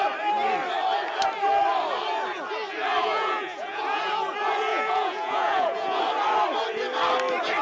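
A crowd of football players yelling and hollering at once, many overlapping voices with no break, cheering on teammates in a one-on-one drill.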